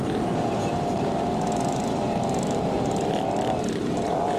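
Off-road vehicle engine running hard, its pitch wavering up and down continuously as the throttle is worked.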